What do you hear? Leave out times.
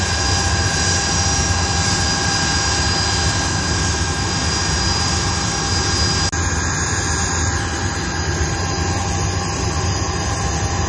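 Blackburn Buccaneer's twin Rolls-Royce Spey turbofan engines running, a steady whine of several tones over a low rumble.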